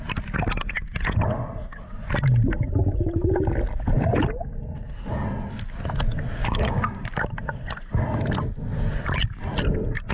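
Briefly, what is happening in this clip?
Water gurgling and bubbling around a camera held underwater, with irregular sloshes and scrapes as a spearfisher swims and dives.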